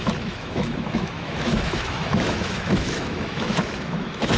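Water splashing and sloshing around a sea kayak under way, in irregular bursts with a louder splash near the end, over wind buffeting the microphone.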